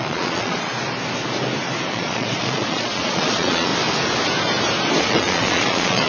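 Steady rush of ocean surf on the beach, getting a little louder about halfway through.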